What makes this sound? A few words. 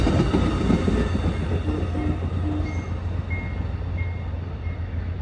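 train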